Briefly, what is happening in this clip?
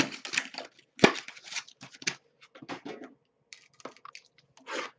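Cardboard trading-card box and packaging being handled and torn open: irregular bursts of tearing and scraping.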